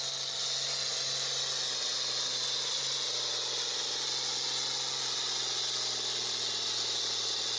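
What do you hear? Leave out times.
John Deere hot stock pulling tractor's diesel engine held at full throttle under the load of the pulling sled.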